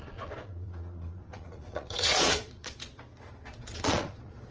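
Packing tape and plastic being pulled off a new inkjet printer's casing by hand: one short tearing rasp about two seconds in, then a single sharp click near the end as a part is handled.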